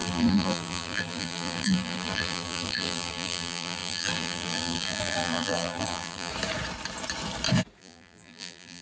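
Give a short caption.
Metal spoon stirring and scraping in an aluminium cooking pot, with scattered sharp clinks of metal pots and utensils, over a steady hiss.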